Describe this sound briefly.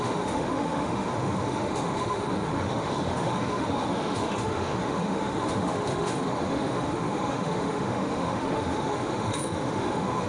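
Steady roar and hiss of a gas torch flame heating a pan of molten lead, with a few light metal clinks from the tools and cast lead pieces.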